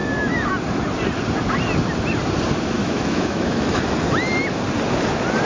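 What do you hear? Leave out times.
Heavy ocean surf breaking and washing up a sand beach in a steady, dense rush, with wind buffeting the microphone.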